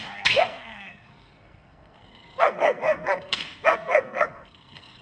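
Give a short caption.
German Shepherd dog barking in repeated bursts of several quick barks, with high, wavering whines between the bursts.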